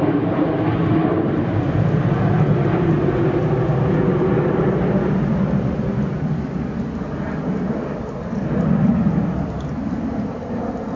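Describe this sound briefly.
Boeing 737-800's twin CFM56-7B turbofan engines at climb power just after takeoff.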